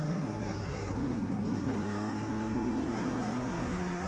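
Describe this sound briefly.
A stock car's engine heard from inside the cockpit at racing speed.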